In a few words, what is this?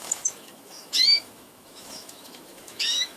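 finch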